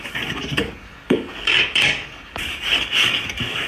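White foam packaging insert and cardboard box being handled: scraping and rubbing as the insert is worked loose, with three sharp knocks around the middle.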